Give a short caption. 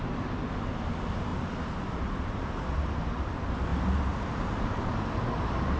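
City street traffic: cars and buses passing with a steady rumble.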